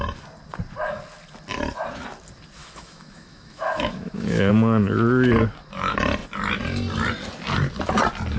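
Domestic pigs grunting in their pen, a string of short grunts with one longer, drawn-out low call about four seconds in.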